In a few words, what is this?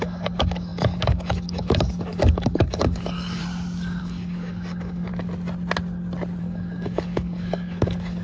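plastic panel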